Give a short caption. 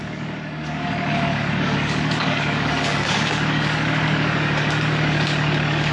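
Solis 26 compact tractor's diesel engine running under load as its front loader presses up against a split oak limb, with many sharp cracks and creaks from the straining wood.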